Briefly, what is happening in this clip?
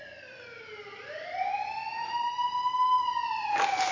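Emergency vehicle siren wailing, its pitch sweeping slowly down, up and down again and growing louder as it approaches.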